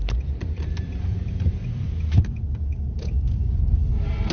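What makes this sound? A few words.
train horn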